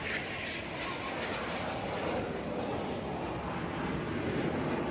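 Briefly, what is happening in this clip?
Single-turbojet engine of an Aermacchi MB-339 aerobatic jet flying past overhead.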